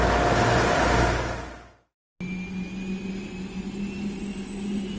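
A ship's engine noise, a dense rush with a low hum, fades out about two seconds in. After a short gap a fighter jet's engine runs with a steady low hum and high whines that slowly rise in pitch.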